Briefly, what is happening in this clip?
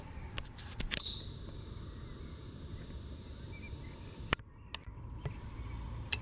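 Birds calling.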